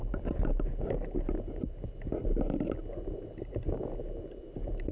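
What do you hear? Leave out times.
Muffled underwater noise heard through a GoPro housing.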